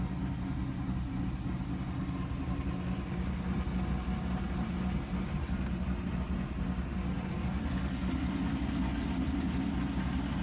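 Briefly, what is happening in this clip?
2004 Corvette Z06's 402 cubic-inch stroker V8 idling steadily.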